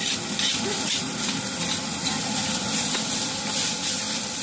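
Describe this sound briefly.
Fried rice sizzling in a large steel wok while a metal spatula stirs and scrapes it, with frequent sharp clanks of the spatula on the pan.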